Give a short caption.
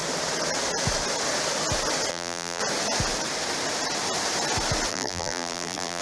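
A small waterfall pouring over granite rock, heard up close: a loud, steady rush of white water, with scattered low thumps.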